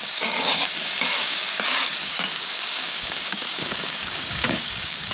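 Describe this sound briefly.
Sucuklu menemen ingredients frying in olive oil in a pan.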